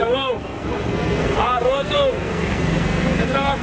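A man's raised voice addressing a crowd in drawn-out phrases that rise and fall, over a low steady rumble.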